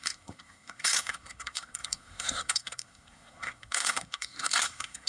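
Shotguns being loaded by hand: shells pushed into place and actions worked, a string of sharp metallic clicks and clacks. The loudest come about a second in and twice near the end.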